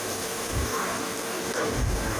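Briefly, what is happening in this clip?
Chopped onion, capsicum and other vegetables sizzling in oil in a nonstick frying pan while being stirred with a silicone spatula: a steady frying hiss.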